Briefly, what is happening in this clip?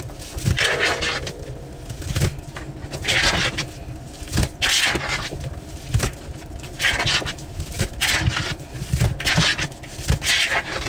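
A hand squeezing and scrubbing a foam-soaked cloth in a tub of thick detergent suds.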